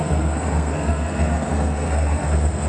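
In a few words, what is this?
model train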